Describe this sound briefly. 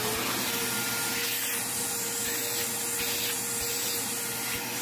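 Porter-Cable 5-gallon wet/dry shop vac switched on.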